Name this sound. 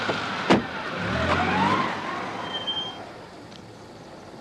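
car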